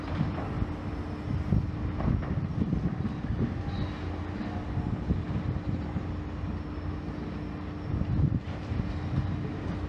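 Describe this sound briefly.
Demolition excavator's engine and hydraulics running steadily while its crusher jaws tear into the building's steel and concrete.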